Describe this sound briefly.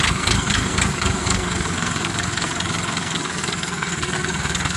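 Engine of a small tracked rice-hauling carrier (xe tăng bò), loaded with sacks of rice, running with a fast, even chugging beat.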